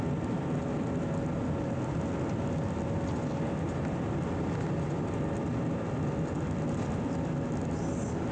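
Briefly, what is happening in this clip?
Airbus A321 jet engines at high power during the take-off roll, heard from a cabin seat over the wing: a steady loud rush with a droning fan tone over a low rumble from the wheels on the runway.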